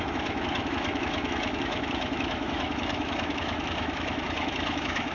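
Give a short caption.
Diesel locomotive engine running steadily and loud as the locomotive moves off slowly.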